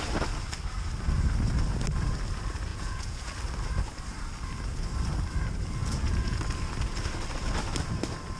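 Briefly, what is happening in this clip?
Wind buffeting the microphone with a low rumble from riding fast down a dirt trail, broken by a few sharp knocks as the bike hits bumps.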